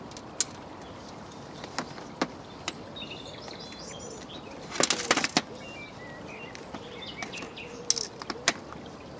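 Scattered sharp clicks and taps of a plastic rig box and its rig board as ready-tied rigs are handled, with a quick cluster of clicks about four and a half seconds in. Small birds chirp faintly in the background.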